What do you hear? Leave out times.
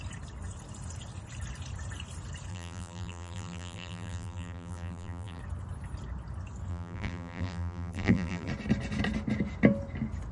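Engine flush additive draining from an upturned plastic bottle into an engine's oil filler neck.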